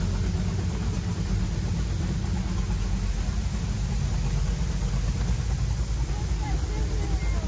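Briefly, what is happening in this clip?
Powerboat engines running at low speed under a steady rush of falling water from a waterfall, with a deep continuous rumble.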